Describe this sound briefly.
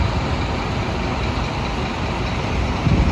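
Steady low rumble of a large engine running, with outdoor noise around it.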